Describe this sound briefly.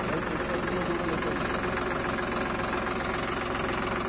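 Eicher tractor's diesel engine idling steadily.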